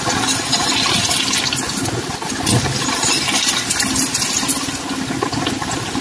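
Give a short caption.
Cashew appam deep-frying in groundnut oil in a steel kadai on a low flame: a faint, soft sizzle of fine bubbles.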